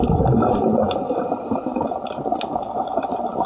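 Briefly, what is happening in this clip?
Scuba diver's breathing heard underwater.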